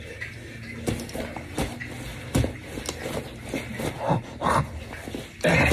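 Heavy breathing: short, forceful breaths in a rough rhythm under hard exertion, the loudest just before the end.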